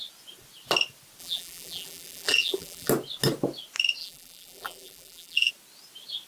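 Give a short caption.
Sharp snaps of a budget PCB battery spot welder firing triple-pulse welds through 0.15 mm nickel strip as the probes are pressed down: a single snap.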